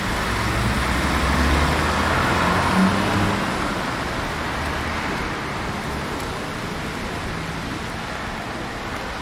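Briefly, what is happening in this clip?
Road traffic on a wet street: the steady hiss of tyres on wet tarmac.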